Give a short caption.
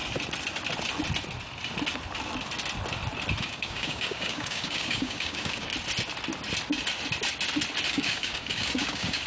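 Steel-mesh garden wagon loaded with empty plastic buckets, rattling and clattering without a break as it is pulled over frozen, bumpy ground.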